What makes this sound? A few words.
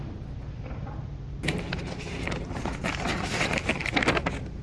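paper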